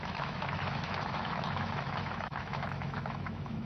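A crowd clapping: a steady, dense patter of many hands over a low hum from the sound system.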